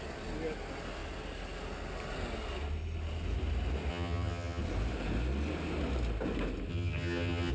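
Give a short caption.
Lifted off-road pickup truck's engine running and revving at low speed as it crawls over boulders, under a heavy low rumble that swells and drops.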